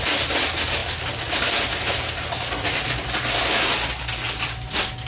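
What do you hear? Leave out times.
Clear plastic packaging bag crinkling and rustling as it is handled and pulled open, with many small sharp crackles.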